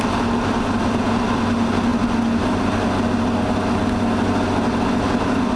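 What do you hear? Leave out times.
Naturally aspirated Volvo 245 with a 3-inch exhaust cruising at highway speed, heard from inside the cabin: a steady engine and exhaust drone mixed with the car's own running noise.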